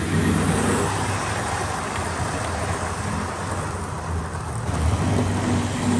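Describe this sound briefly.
OO gauge model train running on the layout: the electric motor hums and the wheels rumble and clatter along the track.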